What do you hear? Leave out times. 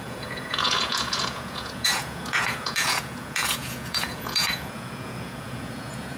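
Wooden spoon and ceramic plate knocking against a ceramic bowl as diced vegetables are scraped in: a string of light clinks and taps.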